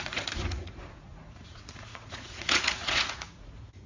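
Newspaper pages rustling and crinkling as they are handled and turned: a short rustle at the start and a louder one about three seconds in.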